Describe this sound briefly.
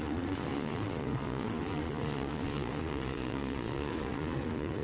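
A field of DIRTcar UMP Modified dirt-track race cars at speed: many V8 engines running at once, their pitches rising and falling over one another as they rev through the turns, loud and continuous.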